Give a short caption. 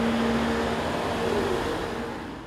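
A car driving past.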